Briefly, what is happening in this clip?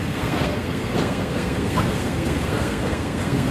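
Freight train of autorack cars rolling past with a steady rumble of wheels on rail.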